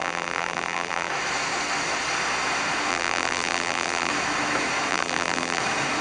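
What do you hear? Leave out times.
Metal lathe starting up with a click.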